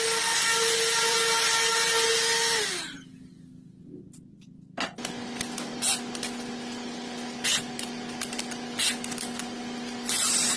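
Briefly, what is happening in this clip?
Corded orbital sander running steadily against plywood.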